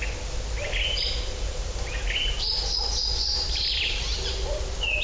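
Birds chirping in several short phrases over a steady low outdoor rumble.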